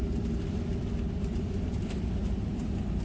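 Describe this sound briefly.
Intercity bus's engine and tyres droning steadily, heard from inside the cabin.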